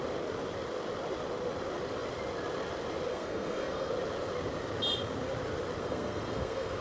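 Steady background hum and rumble of mechanical noise, with a short high-pitched chirp about five seconds in.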